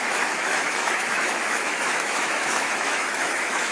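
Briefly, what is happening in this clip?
A large audience applauding: dense, continuous clapping that holds steady without a break.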